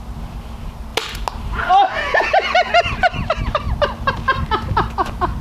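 Two sharp pops about a third of a second apart, a little over half a second in: a compressed-air (PCP) pepperball launcher firing a practice round and the ball striking. Then a man's voice in a run of short, loud cries as the ball hits his leg.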